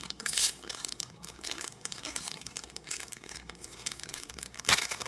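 Foil trading-card pack crinkling and crackling as fingers work at its sealed end, with a loud sharp rip about four and a half seconds in as it finally tears open.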